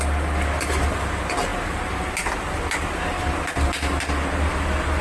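A cooking spoon stirring a pan of chicken stew, with scattered light clicks and knocks against the pan, over a steady low hum.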